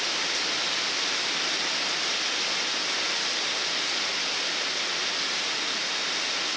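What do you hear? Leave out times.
Steady rain falling, an even hiss.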